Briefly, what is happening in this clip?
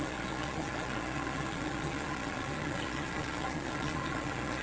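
Steady running and splashing of aquarium water, with a low hum underneath.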